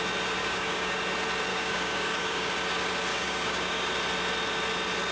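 Aerial ladder fire truck's diesel engine running steadily while driving the hydraulics that raise the ladder, with steady whining tones over the engine noise.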